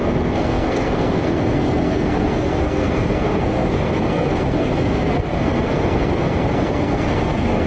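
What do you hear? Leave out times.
Racing go-kart engine running hard under the onboard camera, its pitch rising and falling with the throttle through the corners and straights.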